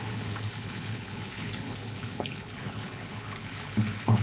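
Mustard-paste masala sizzling steadily in hot oil in a kadai as the water from rinsing the spice bowl is poured in, the oil having separated from the masala; two short knocks near the end.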